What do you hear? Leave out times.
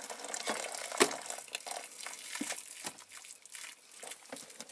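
Boiling water being poured into a container for a caustic soda paint-stripping bath.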